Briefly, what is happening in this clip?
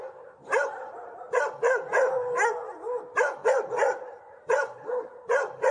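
A dog barking, yipping and howling: a long, irregular run of short barks and yips, broken by a few longer drawn-out howls.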